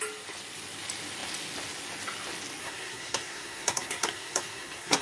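Cluster beans and tomato sizzling softly in a nonstick kadai as a spatula stirs them, with scattered light scrapes and taps of the spatula against the pan, most of them in the second half.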